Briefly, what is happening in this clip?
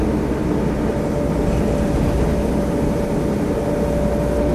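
Volvo B10B single-deck bus engine heard from inside the saloon, running under load as the bus drives along.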